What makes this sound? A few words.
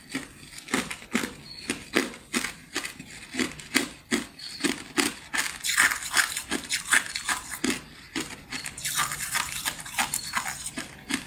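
ice crunching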